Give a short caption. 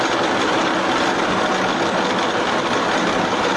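CNC H-beam bevelling machine running steadily, its milling cutter cutting a bevel into the edge of a steel beam.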